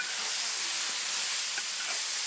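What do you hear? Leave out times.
Marinated chicken pieces sizzling in hot oil in a cast-iron wok while a metal spatula stir-fries them.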